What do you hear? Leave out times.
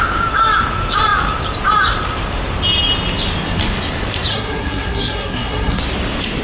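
Crow cawing.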